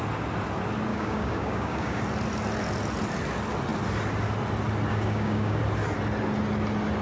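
Road traffic noise from cars passing, with a steady low hum underneath that grows a little louder about halfway through.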